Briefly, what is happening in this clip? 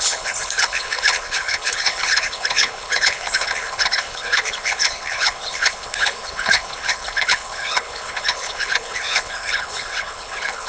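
White domestic ducks calling, many short calls in quick, irregular succession.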